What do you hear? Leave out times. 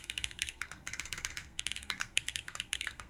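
Continuous fast typing on a SingaKBD Unikorn R2.1 custom mechanical keyboard with oiled Harimau tactile switches, an FR4 plate and GMK keycaps: a dense stream of keystroke clacks broken by a few brief pauses.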